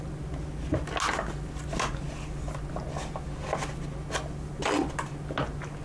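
Close-miked drinking through a straw from a triangular paper milk carton: irregular sharp clicks and short sucks as the carton is squeezed and sipped, the loudest about a second in and a longer one near five seconds.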